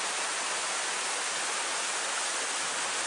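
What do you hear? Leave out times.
Waterfall rushing steadily at close range.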